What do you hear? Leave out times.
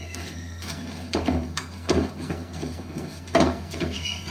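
Wooden spatula stirring and scraping thick ragi kali (finger-millet dough) around a steel pan, with irregular scrapes and soft knocks; the kali has cooked down thick and is nearly done. A low steady hum runs underneath.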